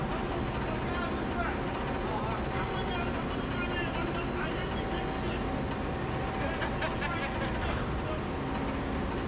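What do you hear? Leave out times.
Steady loud machinery noise in a steel-plate warehouse, with a thin steady whine, as an overhead crane carrying a plate-lifting clamp travels along the bay.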